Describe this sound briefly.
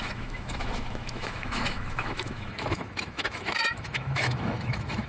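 Scattered metallic clinks and knocks of tools and parts as a manual transmission is pried off its dowel pins and worked down onto a floor jack under a car, over a low steady hum.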